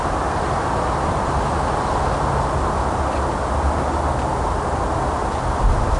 Bluebell Road, Swaythling, Southampton, UK - 012 Silence, almost